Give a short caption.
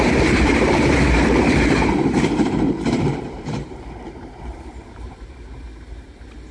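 Passenger train running through a level crossing.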